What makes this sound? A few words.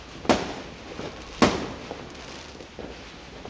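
fireworks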